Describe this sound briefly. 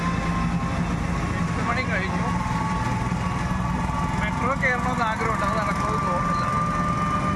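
Ride in an auto-rickshaw through traffic: steady engine and road rumble.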